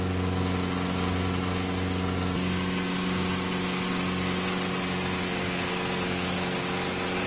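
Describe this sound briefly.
Wooden boat's engine running steadily at cruising speed, with the rush of water along the hull.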